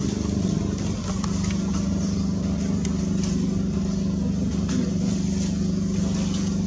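A motor engine running steadily, a constant low hum that does not change in pitch, with a few faint clicks.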